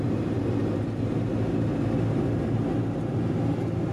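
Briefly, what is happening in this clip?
Truck camper driving on the road: a steady engine hum with road and tyre noise.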